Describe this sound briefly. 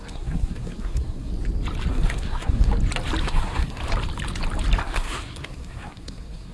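Lake water splashing, sloshing and pouring in irregular bursts as a pipe is dipped and worked in the shallows.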